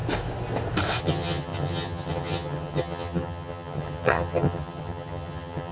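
Room tone: a steady low electrical hum with scattered light rustles, then a few sharp taps and knocks.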